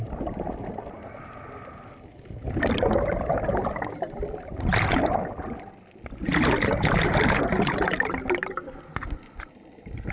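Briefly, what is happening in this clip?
A scuba diver breathing through a regulator underwater.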